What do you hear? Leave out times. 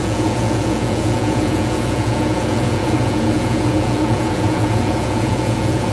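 Wood lathe running at a steady speed, a continuous motor hum, while a resin pen blank spins against a hand-held sanding pad.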